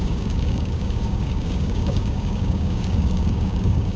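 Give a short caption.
Steady road noise of a car cruising on a wet freeway, heard from inside the cabin.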